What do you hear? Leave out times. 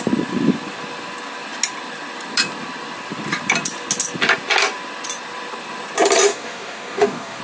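Wire-feed welder arc on steel angle iron.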